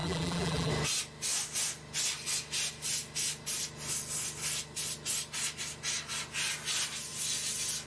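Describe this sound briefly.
Fast, repeated scraping and rubbing strokes of a hand tool worked over the plastic chassis of a stripped laptop base.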